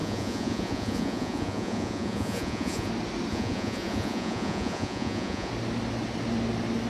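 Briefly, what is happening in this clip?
Tobu 10000 series electric train running, heard from inside the car: a steady rumble of wheels on rail with a low motor hum that swells and fades, and a few faint clicks.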